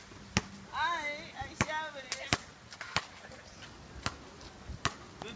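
Basketball bouncing on a hard outdoor court: a string of sharp thuds at uneven intervals, roughly one every half second to a second.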